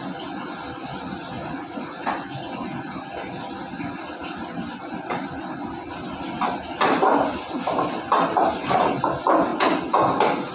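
Steady background noise of a commercial kitchen, then from about seven seconds in a rapid run of sharp knocks and clatter of cookware and utensils being worked.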